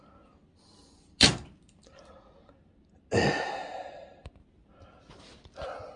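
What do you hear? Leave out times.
Knocks and clatter of objects being handled in a workshop.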